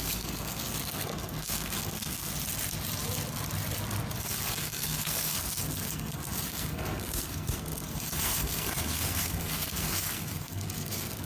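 Salad being mixed by hand in a plastic bowl: the plastic food glove crinkles and the leaves and shredded banana flower rustle. Two sharp clicks come close together about two-thirds of the way in.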